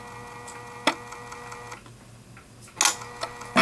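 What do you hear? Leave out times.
3.5-inch floppy drive reading an Amiga disk through a DrawBridge USB interface.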